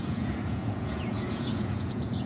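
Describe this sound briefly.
Small birds chirping over and over above a steady low rumble, with a few sharp clicks.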